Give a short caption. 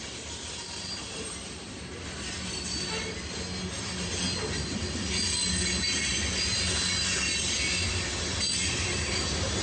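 A freight train of covered hopper cars rolls past close by.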